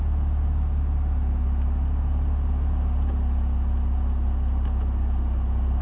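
Mazda RX-7 FD3S's twin-rotor rotary engine idling steadily at about 1,000 rpm, heard from inside the cabin. It runs smoothly after the ECU wiring repair, a sign the wiring is good enough to run.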